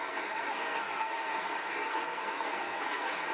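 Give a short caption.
A 7x12 horizontal metal-cutting bandsaw running steadily through a cut, with a steady whine from the motor and blade drive under the rasp of the blade.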